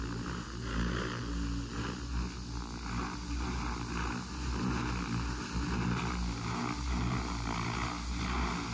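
Goosky RS7 700-size electric RC helicopter in flight: a steady rotor whir with a pulsing swish of the blades and a faint motor whine that dips in pitch midway and rises again near the end. The new helicopter is flown gently while it is still being broken in.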